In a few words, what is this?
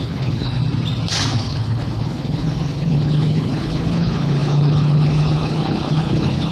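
vehicle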